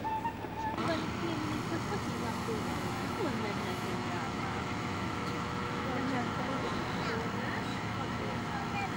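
A boat engine running steadily, starting abruptly about half a second in, with faint voices over it.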